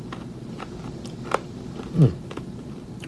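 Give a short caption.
Someone biting and chewing crisp, puffed microwaved pork rinds (Lowrey's hot and spicy bacon curls).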